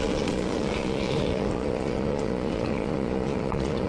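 Tomato and tuna sauce simmering in a small pan while a wooden spatula stirs it, with a single light knock of the spatula against the pan near the end. A steady low hum runs underneath.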